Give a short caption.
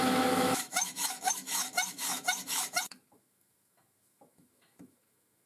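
Metal lathe spinning a freshly cut steel screw while a Scotch-Brite pad is rubbed along its thread to smooth it: a loud steady abrasive rush over the lathe's hum, cutting off suddenly.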